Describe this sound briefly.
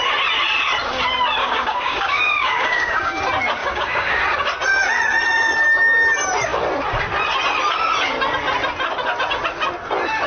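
A large flock of White Silkie bantam chickens clucking and calling over one another without pause, with a few drawn-out crows among the calls.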